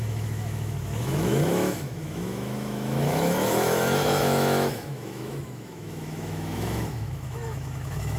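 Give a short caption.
Engine of a tube-frame off-road trial buggy revving hard in repeated bursts.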